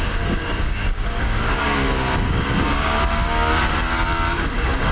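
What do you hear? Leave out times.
CFMoto NK250 single-cylinder motorcycle engine running while riding, with wind noise on the microphone.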